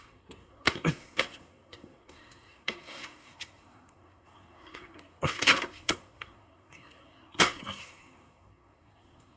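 Sharp plastic clicks and knocks from handling a DVD: the disc is taken off the hub of its plastic case and loaded into a DVD player. The loudest knocks come about five and about seven seconds in.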